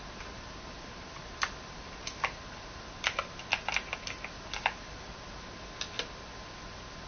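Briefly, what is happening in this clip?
Computer keyboard keystrokes typing a search word.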